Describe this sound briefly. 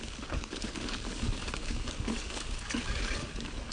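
Mountain bike clattering over rough trail: a constant run of irregular knocks and rattles over tyre and wind noise.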